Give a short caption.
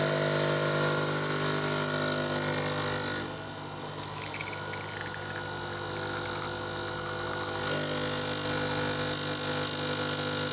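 Gaggia Evolution espresso machine's vibratory pump humming steadily while pulling a double shot of espresso.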